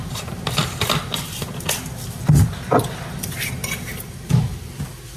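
Kitchen clatter: a scattered series of sharp clicks and knocks from utensils and containers being handled, with one heavier thump about two seconds in.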